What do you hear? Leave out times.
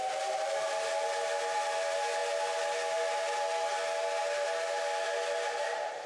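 Steam locomotive whistle blowing a long, loud blast of several notes together, broken only by two brief dips, as the train pulls away.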